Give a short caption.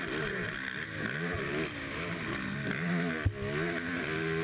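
Sport quad (ATV) engine racing on a dirt track, revving up and down as the rider works the throttle through the gears.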